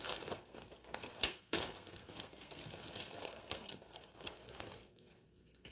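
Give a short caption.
Irregular crinkling and rustling of things being handled, with a few sharp knocks.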